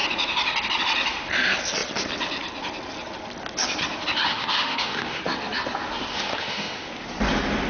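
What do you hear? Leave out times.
Pekingese puppies play-fighting: panting and scuffling, with many small clicks.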